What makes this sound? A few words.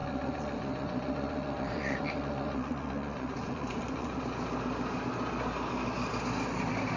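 car engine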